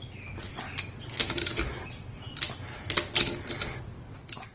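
Spanner clicking and clinking against the barrel retaining bolts as they are tightened on a homemade engine's cylinder barrel: small clusters of sharp metal clicks, about a second in and again about two and a half seconds in.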